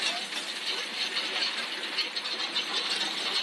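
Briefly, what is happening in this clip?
Twin-screw food extrusion line for core-filled corn puffs running: steady, loud machine noise with a fast rattling texture.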